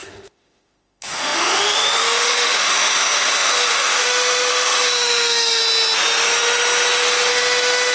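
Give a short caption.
Plunge router starting and spinning up to a steady high whine as it routs a slot in a walnut block through a template.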